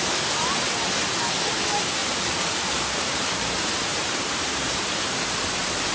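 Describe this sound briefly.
Yoro Falls, a waterfall about 32 m high, heard close: a loud, steady rush of falling water.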